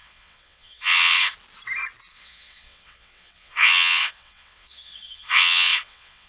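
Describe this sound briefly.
Barn owl snoring calls.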